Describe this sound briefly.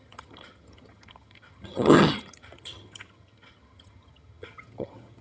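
Close-miked mouth sounds of eating and drinking from a plastic jug: small wet clicks of chewing and swallowing.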